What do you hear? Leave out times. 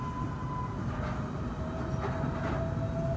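Kanazawa Seaside Line rubber-tyred automated train rolling slowly onto a switch, its rumble growing louder.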